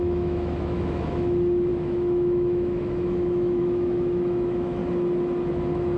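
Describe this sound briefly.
Mobile grain-rolling lorry running steadily as it rolls barley, a continuous machine hum with one strong steady tone.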